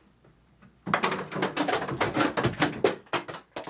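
Things knocked off a table, clattering and knocking in a quick jumble for about three seconds, starting about a second in.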